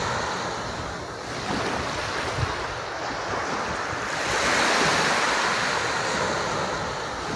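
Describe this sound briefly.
Small waves washing up onto a sandy shore.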